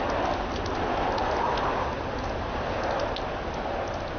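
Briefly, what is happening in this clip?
Heavy rain falling, with many sharp ticks of single raindrops striking a nearby surface over a steady wash of rain noise that swells and eases.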